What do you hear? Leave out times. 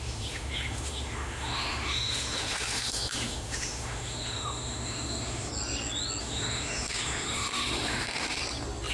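Outdoor pond-side ambience with birds chirping throughout.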